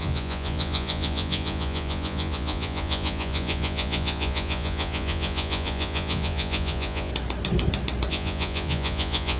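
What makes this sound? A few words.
laser welder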